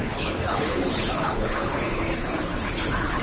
Henan Road, Shanghai - Line 10 (Shanghai Metro)
from Laoximen Station to Yuyuan Garden Station, Binaural recording, Zoom H6+ Soundman OKM II
Shanghai, China, November 2013